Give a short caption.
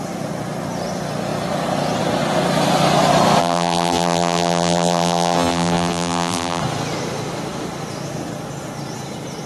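A motor vehicle passing by.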